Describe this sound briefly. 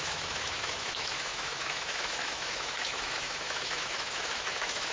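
Steady rain falling on hard surfaces: a dense hiss dotted with sharper ticks of individual drops.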